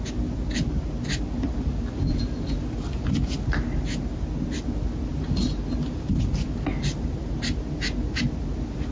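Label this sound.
paintbrush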